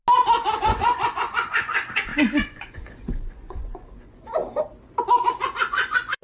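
A baby laughing hard in quick, repeated high-pitched peals. It stops for a couple of seconds and starts again about five seconds in.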